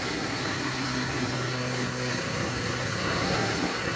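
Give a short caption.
Small Chinese scooter engine running.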